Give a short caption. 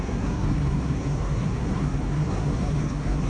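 Laser cutter running during a cut: a steady machine drone from its exhaust and air-assist.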